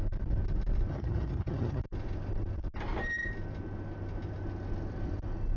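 Heritage diesel locomotive running, a loud, deep engine rumble with many sharp clicks and knocks over it. A brief high squeal comes about halfway through.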